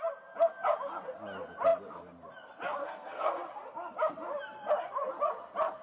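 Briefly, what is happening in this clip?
Pack of hunting dogs baying and yelping, giving voice during a wild boar hunt.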